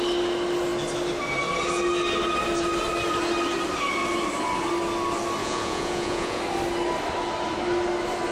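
Echoing ambience of a large bus station hall: a steady mechanical drone with a constant hum, and higher steady whining tones that come and go for a second or two at a time.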